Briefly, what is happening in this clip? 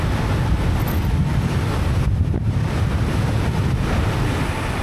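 Heavy wind rumble on the microphone while riding a homemade 72-volt, 3000-watt electric downhill bike at speed, with a faint motor whine underneath that slowly rises and falls in pitch.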